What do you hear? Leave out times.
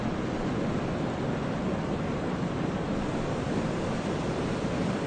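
Rushing river water.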